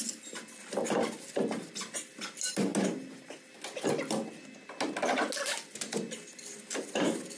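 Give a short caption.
Scattered metal clanks and knocks as a lorry's dual-tyre wheel is hung on the hub studs and its wheel nuts are fitted.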